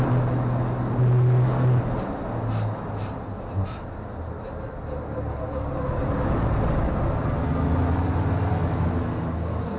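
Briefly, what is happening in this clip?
MAN race truck's diesel engine heard from inside the cab at racing speed.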